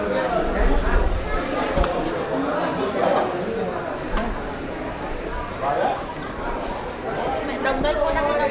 berlin, herzbergstraße: dong xuan center, halle - the city, the country & me: dong xuan center, hall 3
soundwalk through hall 3 of the dong xuan center, a vietnamese indoor market with hundreds of shops where you will find everything and anything (food, clothes, shoes, electrical appliance, toys, videos, hairdressers, betting offices, nail and beauty studios, restaurants etc.)
the city, the country & me: march 6, 2011